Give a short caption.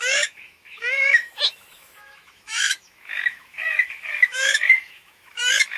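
Purple gallinule (kalim) calling.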